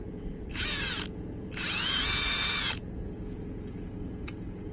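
Matco Tools 20-volt brushless cordless impact wrench triggered with nothing on the anvil. About a second in, a short spin-up whine rises in pitch. Then the motor runs for about a second, whining up to speed and holding steady before it stops. A steady low hum runs underneath.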